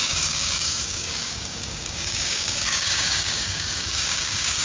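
Venison chops sizzling on a grill: a steady hiss that swells briefly about three seconds in.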